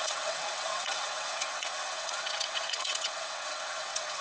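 Light scattered clicks and taps of wood being handled while a glued pine runner strip is fitted and pressed into place inside a wooden frame, about ten in all, the sharpest about three seconds in, over a faint steady hiss.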